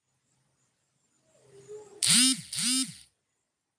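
A voice making two short calls, each rising and then falling in pitch, about half a second apart, after a fainter falling whine.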